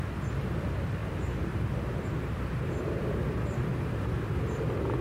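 Outdoor field ambience: a steady low rumble with faint, short, high chirps about once a second.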